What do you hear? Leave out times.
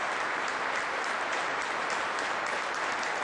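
Large football-stadium crowd applauding, a dense, steady wash of clapping that keeps going without letting up.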